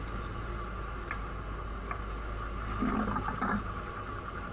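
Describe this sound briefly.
C-17 Globemaster III landing gear rolling slowly under tow over concrete: a steady low rumble with a steady high hum over it and scattered light ticks.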